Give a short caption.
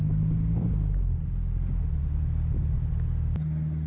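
Open-top convertible Mini driving off: engine and road noise with wind buffeting the microphone, a loud low rumble.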